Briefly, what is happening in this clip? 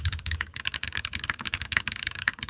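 Mechanical keyboard typing on an aluminium gasket-mount keyboard with lubed KTT Red Wine linear switches and PBT keycaps.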